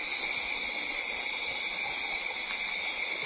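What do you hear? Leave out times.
Insect chorus of crickets trilling steadily at several pitches, the highest trill pulsing rapidly.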